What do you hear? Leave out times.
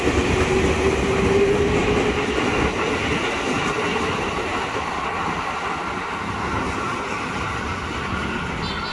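Electric commuter train, a JR 205 series KRL set, running along the station track: a steady rumble.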